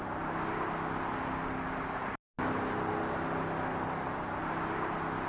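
Steady freeway traffic noise, a continuous rush of many cars with a low hum under it. It drops out to silence for a moment about two and a half seconds in, then resumes unchanged.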